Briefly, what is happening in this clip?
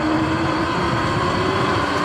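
Sur-Ron X electric dirt bike's motor whining as it rides, over a steady rush of wind and tyre noise.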